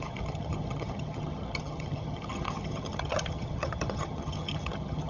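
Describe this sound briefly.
Handling noise: a plastic camcorder and its padded camera bag being turned over and rummaged through by hand, giving scattered clicks, taps and rustles over a steady low background hum.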